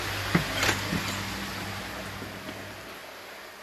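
Charles Austen ET80 linear diaphragm air pump running with a steady low hum that fades away over the last second, with a few sharp knocks in the first second or so.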